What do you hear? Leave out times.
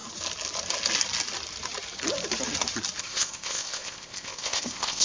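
Dry leaves crackling and rustling irregularly.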